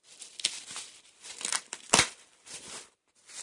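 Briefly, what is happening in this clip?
Plastic bubble wrap crinkling and rustling as it is handled and pulled open, in several bursts.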